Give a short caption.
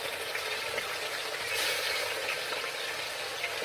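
Food sizzling steadily in a frying pan.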